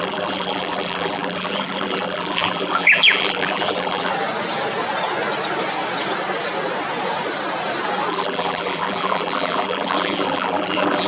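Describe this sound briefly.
Small songbirds calling.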